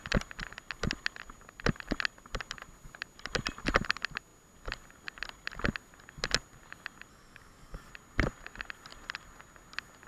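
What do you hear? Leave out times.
Mountain bike rattling and knocking over a rough, bumpy grass track, with irregular sharp clatters from the bike and the swish of tyres through grass.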